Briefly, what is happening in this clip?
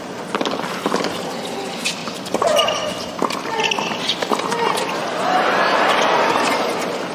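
Tennis rally.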